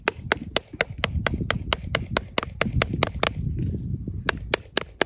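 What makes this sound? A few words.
coconut tapping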